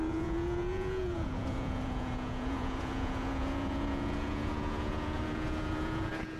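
2019 Yamaha R3's parallel-twin engine under way, heard from the rider's seat over wind rush. The engine pitch drops sharply about a second in, as on a gear change, then climbs slowly and steadily.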